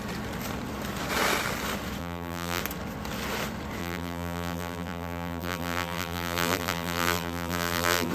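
Blue poly tarp and the rolled-up mat of a truck bed unloader rustling and crinkling as they are pulled and handled, in several louder swells.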